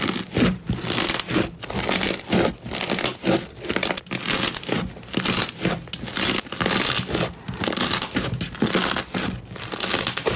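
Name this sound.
slime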